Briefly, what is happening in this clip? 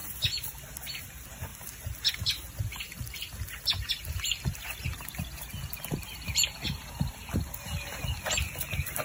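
Hoofbeats of a ridden horse moving on grass.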